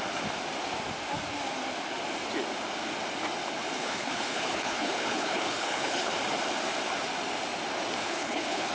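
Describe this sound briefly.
Ocean surf breaking on rocks, a steady wash of waves.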